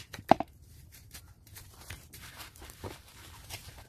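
Leafy herbs being torn and handled, a crisp rustling and tearing with a couple of sharp clicks near the start.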